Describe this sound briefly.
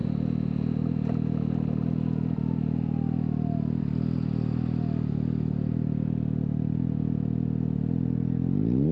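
Suzuki GSX-S750 inline-four with an Akrapovic slip-on exhaust.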